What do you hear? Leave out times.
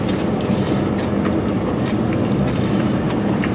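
Chewing a bite of crunchy breaded fried chicken sandwich with the mouth closed, with a few faint crunches. A steady low hum inside a car cabin runs underneath.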